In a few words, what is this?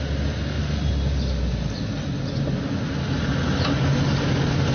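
hand tools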